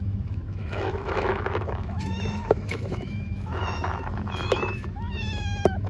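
A young tabby kitten meowing repeatedly from hunger: several short, high calls, the last one falling in pitch, with breathy, hoarse stretches between them. A steady low hum runs underneath.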